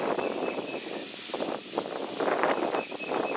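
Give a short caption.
Wind buffeting the microphone in uneven gusts, with leaves rustling in the trees.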